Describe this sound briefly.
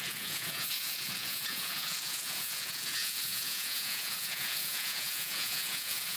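Thick Miyazaki beef steaks sizzling loudly in an iron skillet over a campfire, the meat juices spitting and popping.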